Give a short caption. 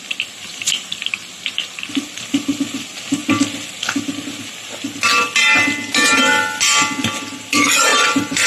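A metal spoon stirring and scraping sliced onions, curry leaves and dried red chillies frying in oil in a metal wok, each stroke ringing off the pan.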